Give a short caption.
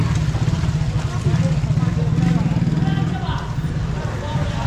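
Busy market street.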